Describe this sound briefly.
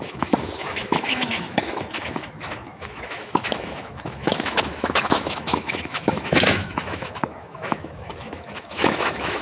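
Irregular sharp knocks of tennis balls off rackets and bouncing on the clay court, with players' footsteps and low voices in between.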